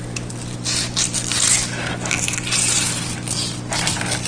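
Fillet knife slicing along a snook's backbone, rasping and crackling through the scales in irregular strokes, over a steady low hum.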